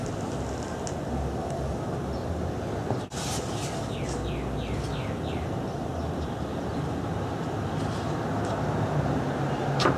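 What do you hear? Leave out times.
A bird singing.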